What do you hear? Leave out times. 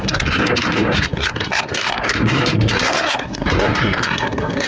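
EMU electric suburban train running at speed, heard at an open doorway: wheels on the rails and rushing wind buffeting the microphone, loud and surging unevenly.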